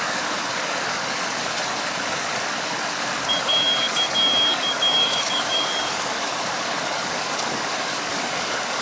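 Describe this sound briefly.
Tractor puddling a flooded rice paddy with a wide harrow: a steady hiss of churned water and mud over a low engine hum.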